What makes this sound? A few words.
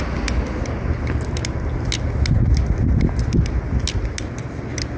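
butterfly knife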